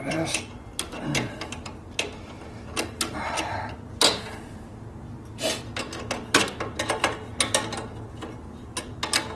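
Irregular sharp metallic clicks and clinks from a motorcycle clutch cable and its fittings being handled and fitted by hand, the loudest about four seconds in.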